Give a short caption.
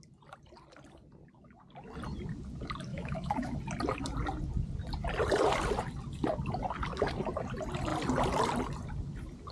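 Kayak paddle strokes through calm water, with splashing and trickling drips off the blades.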